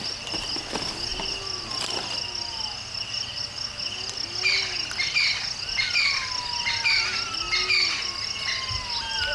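Steady insect chorus, a high pulsing trill, with birds calling over it: a run of short chirps around the middle, then several descending whistled notes. A low arched call repeats about every second and a half.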